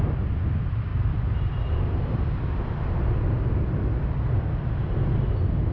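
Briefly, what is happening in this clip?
Dense motorbike and scooter traffic: a steady low rumble of engines and tyres, broken by short horn toots.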